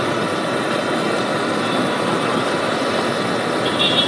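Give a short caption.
Fuluri fritters sizzling steadily in a kadai of hot oil over a gas burner.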